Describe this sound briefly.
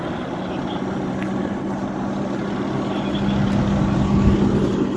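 Fire engines running steadily.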